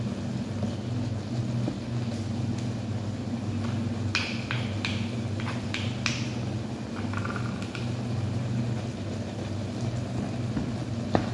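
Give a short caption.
Wooden spatula stirring ground chicken in a wok, with scattered knocks, over a steady low hum.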